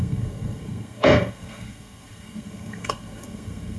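A single short clack about a second in as a metal ice cream scoop knocks against the batter bowl, over a faint steady low hum.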